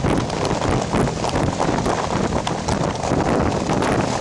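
Sled being towed fast over snow and ice, scraping and clattering with irregular bumps and knocks, with wind buffeting the microphone.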